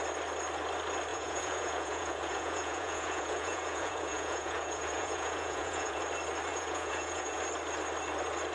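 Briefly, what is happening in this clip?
Borewell drilling rig running: a loud, steady, unbroken machine noise over a low hum, with no change in pace.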